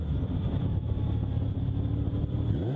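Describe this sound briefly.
Legend race car's Yamaha four-cylinder motorcycle engine, heard from inside the cockpit, pulling the car up to speed.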